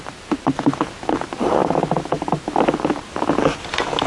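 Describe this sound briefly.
Footsteps crunching and squeaking in deep-frozen snow at about −22 °C, in irregular clusters of short crackles.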